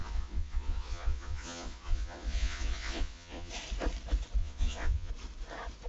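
European badger cub snuffling and rustling about in straw bedding close to the microphone, with irregular short sniffs and low bumps.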